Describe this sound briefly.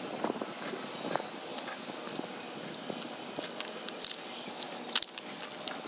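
Plastic parts of a satellite-dish LNB handled by hand: irregular clicks, taps and crinkles of the plastic housing and cap.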